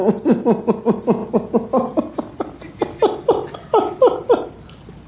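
A man's uncontrollable laughing fit: a rapid run of short 'ha' bursts, about four or five a second, each dropping in pitch. The bursts space out and stop about four and a half seconds in.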